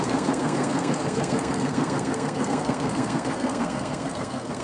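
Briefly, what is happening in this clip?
Shengming multi-head sequin embroidery machine running, its needles stitching in a fast, even, rattling rhythm.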